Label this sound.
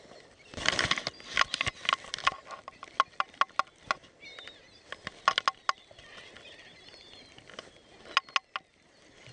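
fishing reel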